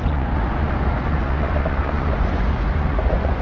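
BNSF diesel locomotive running as it leads a stack train toward the listener: a steady low rumble with a faint engine drone above it.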